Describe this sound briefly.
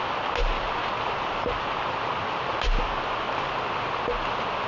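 Small hatchet chopping and splitting firewood into kindling.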